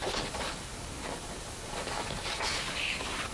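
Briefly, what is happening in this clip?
Hands brushing and sliding over the paper pages of a colouring book in a few short rustles.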